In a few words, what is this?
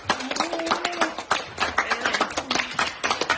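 hand clapping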